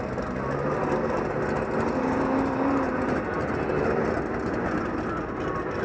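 Sherp ATV's diesel engine running steadily as the amphibious vehicle drives through deep mud, with the engine note rising and getting louder about one and a half seconds in before settling.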